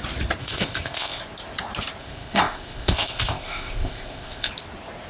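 Computer keyboard typing: a run of irregular keystrokes that thins out near the end.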